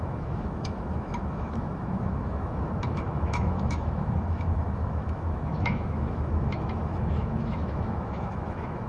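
Scattered light metallic clicks and ticks from a two-arm bearing puller being handled and set on a shaft to pull off a ball bearing, with one sharper click about six seconds in, over a steady low background hum.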